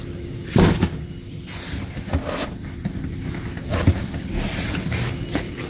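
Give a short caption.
Cardboard boxes being handled.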